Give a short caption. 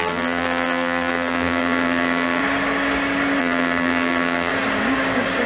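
High-powered countertop blender starting up.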